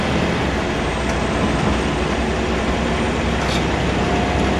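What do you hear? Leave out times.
Scania L94UB bus heard from inside the saloon while under way: steady engine and road noise with body rattles, the engine note climbing slowly and dropping back several times as it pulls through the gears.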